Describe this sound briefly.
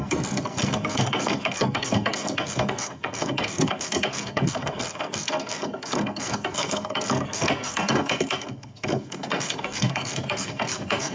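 Ratchet wrench clicking as it turns the nut off a BMW X3 F25 sway bar link's ball stud, with the stud held still by a T40 Torx bit.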